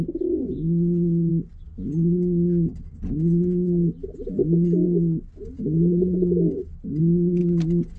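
Pigeon cooing: the same low, throaty coo repeats about once a second, each call lasting under a second.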